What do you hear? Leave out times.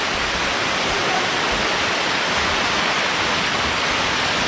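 Waterfall pouring over rock into a pool: a steady rushing hiss.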